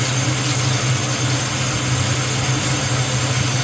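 Water pouring from a spout into a pot of meat and vegetables, a steady splashing hiss, over a continuous low mechanical hum.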